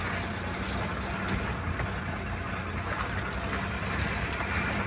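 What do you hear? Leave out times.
Maruti 800 small car driving slowly, heard from inside: a steady low engine hum under a constant hiss of tyres and wet surroundings.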